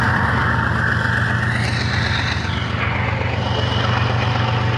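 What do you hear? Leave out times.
Freight train cars rolling past close by: a loud, steady rumble of steel wheels on the rail.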